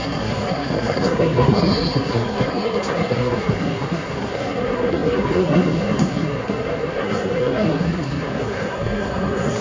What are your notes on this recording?
Waiting for the train on a wednesday morning... Zoom H2N, 4 channels mode.